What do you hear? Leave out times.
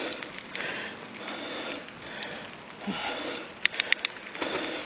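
Mountain bike rolling over a dirt trail: tyres crunching over the ground and the bike rattling.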